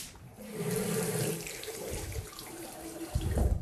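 Water running from a single-lever bathroom mixer tap into the sink basin, turned on about a second in and shut off near the end.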